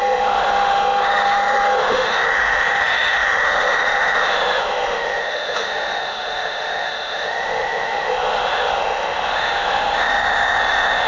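Radio noise from Jupiter heard through a radio receiver: a steady rushing hiss that swells and fades every second or two, with faint steady whistle tones underneath.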